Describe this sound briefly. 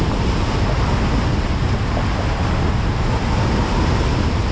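Steady road noise of a car driving: an even rumble of tyres and wind, with a faint whine that drifts slightly in pitch.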